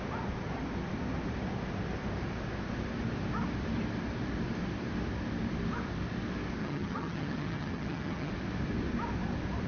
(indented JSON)
{
  "title": "Portugal - Noite",
  "date": "2018-07-13 01:31:00",
  "description": "ATLAS Melgaço - Sound Workshop",
  "latitude": "42.10",
  "longitude": "-8.29",
  "altitude": "75",
  "timezone": "Europe/Lisbon"
}